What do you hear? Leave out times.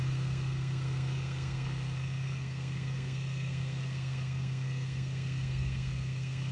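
Tow boat's engine running with a steady low drone, over the rushing hiss of wake water and spray around the surfboard.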